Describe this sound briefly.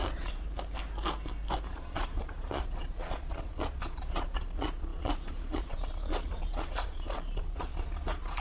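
Close-miked crunchy biting and chewing of frozen treats.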